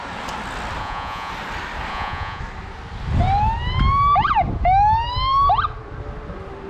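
A vehicle siren gives two short whoops about halfway through, each rising in pitch for about a second and then dropping off sharply, over a steady rushing noise.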